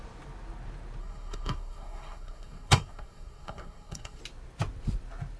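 Irregular plastic clicks and knocks, about nine of them from about a second in, as the 3D printer's hand-held touchscreen controller and its cable are handled.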